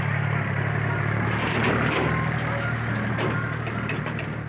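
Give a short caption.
Small farm tractor's diesel engine running with a steady low drone as it drives.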